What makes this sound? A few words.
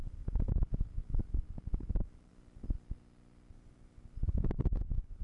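rumble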